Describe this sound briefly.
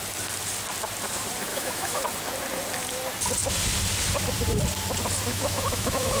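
Chickens clucking softly.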